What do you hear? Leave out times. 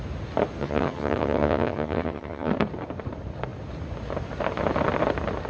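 Aerial fireworks bursting and crackling in quick succession, the volleys swelling and easing in waves, with a few sharper single bangs standing out.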